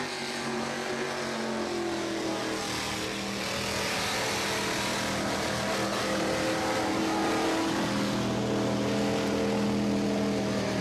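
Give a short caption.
Modified mud-bog pickup truck's engine revving hard at high rpm as it powers through a deep mud pit.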